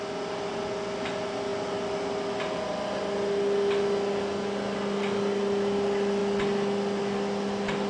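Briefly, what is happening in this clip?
Schaefer Technologies LF-10 semi-automatic capsule liquid filler running a liquid backfill: a steady electric hum from its positive displacement pump and turntable drive, with faint regular ticks.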